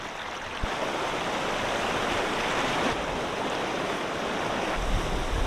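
Rushing whitewater of river rapids, a steady rush that jumps suddenly louder about half a second in.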